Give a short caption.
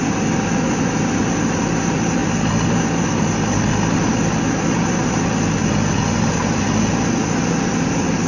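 JCB backhoe loader's diesel engine running steadily under load while the backhoe arm digs and piles mud.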